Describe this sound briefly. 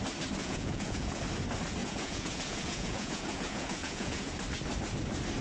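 Moving passenger train heard from an open coach doorway: the steady running noise of the coaches' wheels on the track, with faint clicks scattered through it.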